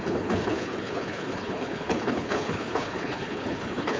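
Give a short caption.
Freight train cars rolling past, steel wheels clicking over rail joints in a steady clickety-clack above a continuous rumble.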